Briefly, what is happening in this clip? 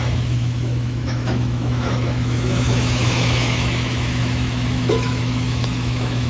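Commercial kitchen at work: a steady low hum under scattered clinks and knocks of utensils and pans.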